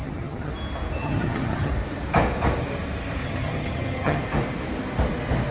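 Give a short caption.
Tobu Ryōmō limited express electric train pulling into the platform and slowing to stop, with a steady low rumble of wheels on rail.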